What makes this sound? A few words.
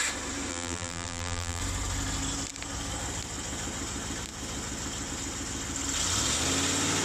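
car exhaust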